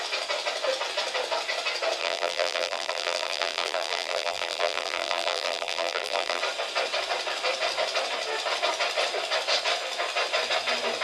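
Spirit box sweeping through radio frequencies: a continuous rapid, choppy hiss of static.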